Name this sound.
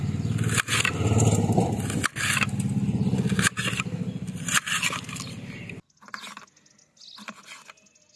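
knife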